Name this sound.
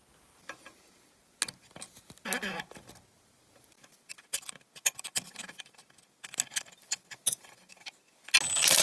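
impact wrench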